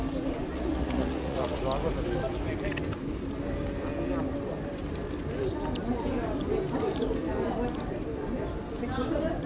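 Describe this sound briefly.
Indistinct voices in the background with the small scrapes and clicks of a knife and fork cutting meat on a wooden serving board.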